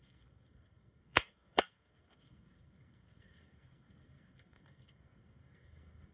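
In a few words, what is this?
power tool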